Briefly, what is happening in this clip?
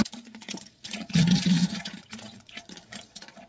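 Farting and splashing noises from a person on a toilet, in a string of separate bursts with pauses between them.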